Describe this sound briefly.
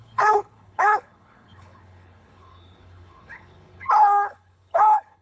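Treeing Walker Coonhound barking.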